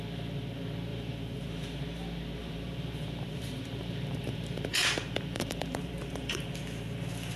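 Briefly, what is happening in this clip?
Steady low room hum.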